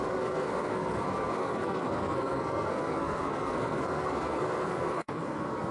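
Steady, continuous train noise, with a brief break in the sound about five seconds in, after which it carries on a little quieter.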